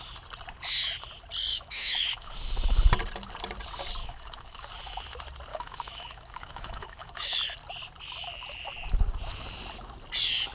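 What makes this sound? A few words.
starling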